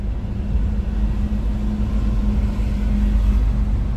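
A 2013 Honda CR-V's 2.4-litre four-cylinder engine idling, heard from inside the cabin as a steady low rumble with a constant hum.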